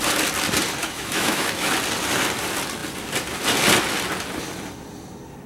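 Large white plastic bag rustling and crinkling as it is grabbed and pulled about, dying down about four and a half seconds in.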